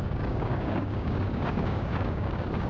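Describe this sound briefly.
Steady low wind rumble on the microphone while riding a TVS Ntorq 125 Race XP scooter at about 60–65 km/h, with the scooter running and tyre noise underneath.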